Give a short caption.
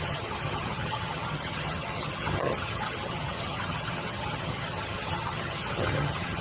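Pan of crab broth boiling, a steady bubbling hiss.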